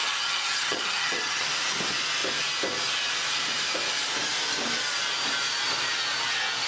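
A loud, steady hiss that starts and cuts off abruptly, with faint short falling tones underneath.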